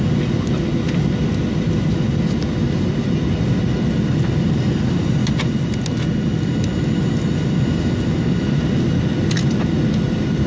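Steady cabin roar of a jet airliner on final approach, heard beside the wing-mounted engine: engine and airflow noise with faint steady tones above it.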